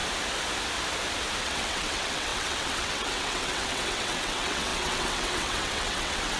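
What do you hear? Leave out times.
Water pouring over a low dam spillway: a steady, unbroken rush of falling water.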